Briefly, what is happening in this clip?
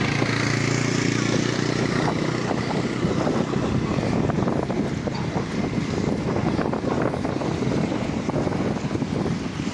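Strong wind buffeting the microphone, a loud, steady rushing that covers everything else.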